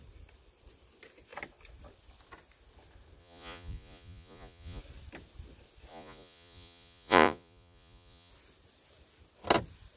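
Light clicks and taps of gloved hands and tools working at a truck battery's terminals and hold-down. In the second half come two loud, sharp knocks about two seconds apart.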